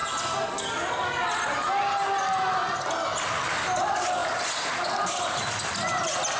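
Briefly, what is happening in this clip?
A basketball dribbled on a hardwood gym floor, with repeated bounces, under the constant chatter and calls of players and spectators echoing in a large hall.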